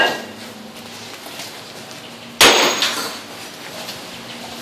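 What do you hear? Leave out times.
Sledgehammer striking a concrete floor slab to break it up.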